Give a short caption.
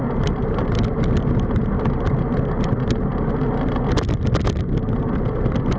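Handlebar-mounted camera on a bicycle riding a paved road: a steady rumble of wind on the microphone and road vibration, with frequent small clicks and rattles.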